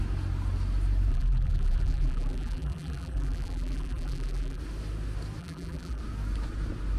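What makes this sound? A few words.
motor vehicle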